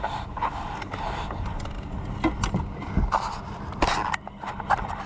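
Handling noise on a boat deck: irregular rustles, scrapes and knocks as clothing brushes against the camera and the landing net is moved, with a sharper knock about three and four seconds in. A steady low hum runs underneath.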